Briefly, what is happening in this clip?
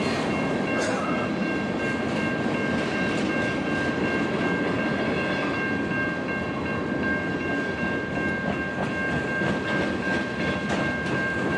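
Freight cars of a manifest train (tank cars and covered hoppers) rolling steadily past, wheels clacking over the rail joints with a constant rumble.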